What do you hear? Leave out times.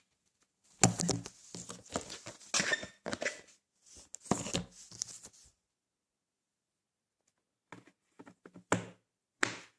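Handling noise from a plastic VHS cassette and its hinged plastic case: clicks, knocks and scraping in several separate bursts.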